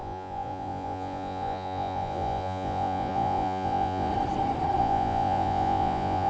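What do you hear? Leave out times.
Shinkansen and commuter trains running along the tracks below.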